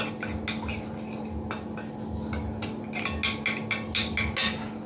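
Spoon stirring thin flour batter in a glass bowl, scraping and clinking against the sides, with a quick run of clinks in the second half and the loudest one near the end.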